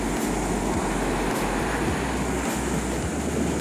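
Surf breaking and washing up a sandy beach, a steady rush of sea noise, with wind rumbling on the microphone.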